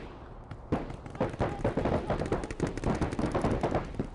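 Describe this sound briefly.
Paintball markers firing.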